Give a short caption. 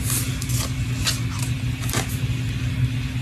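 Plastic DVD cases being handled.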